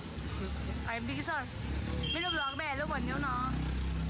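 A motor vehicle's engine running close by, a steady low rumble that grows stronger about half a second in, under people's voices.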